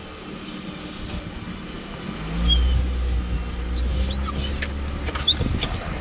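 Van engine running, heard from inside the cab; its deep rumble grows much louder about two and a half seconds in as the van moves off.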